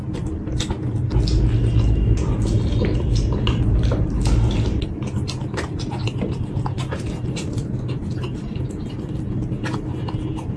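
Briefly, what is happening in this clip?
Close-miked eating: wet chewing and biting with many small mouth clicks as a man eats pizza and fried chicken.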